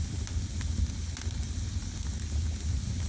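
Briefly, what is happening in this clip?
Split firewood burning in an open wood stove firebox.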